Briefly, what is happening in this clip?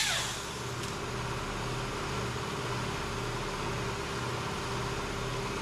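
Air-powered cut-off wheel grinding through a truck's steel rocker panel, its high whine wavering under load.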